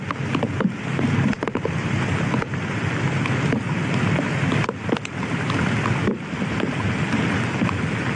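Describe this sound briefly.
Heavy rain falling on leaves and grass.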